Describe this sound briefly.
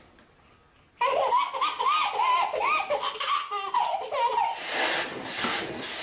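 Babies laughing: short bursts of high giggles and belly laughs that rise and fall in pitch, in several separate recordings cut abruptly one after another.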